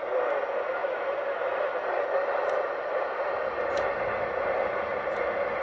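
Uniden Grant XL CB radio speaker giving a steady hiss of static while receiving with no clear signal, with a faint steady tone under the noise.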